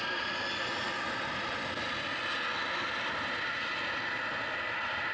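Boeing 747's four turbofan engines running as the jet rolls along the runway: a loud, steady jet noise with a high whine held over it.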